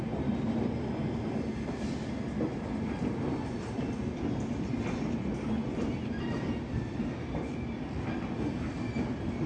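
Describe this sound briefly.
Indian Railways LHB passenger coaches rolling past at speed: a steady, continuous rumble with the wheels clicking over the rail joints.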